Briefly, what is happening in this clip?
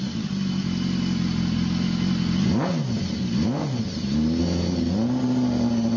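BMW S1000RR inline-four sportbike engine revved through a Yoshimura R55 exhaust.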